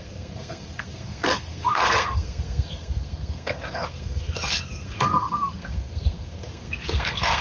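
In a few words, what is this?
scraping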